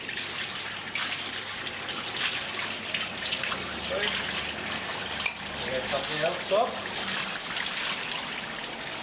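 A liquid jet from a hand-held spray wand hissing steadily and splashing onto the contact assemblies of an oil-filled 33 kV tap-changer as they are flushed clean, with the runoff splashing into the tank below.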